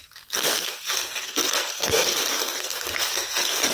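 Plastic courier mailer and its plastic wrapping crinkling and rustling as a heavily taped parcel is torn open by hand. A short pause about half a second in, then continuous crackly rustling.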